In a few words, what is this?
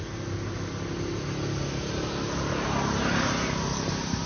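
engine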